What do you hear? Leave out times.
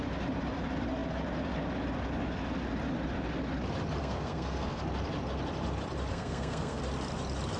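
Farm tractor engines running steadily around the silage pile, with an old Farmall tractor running the conveyor that carries chopped corn silage up onto the pile.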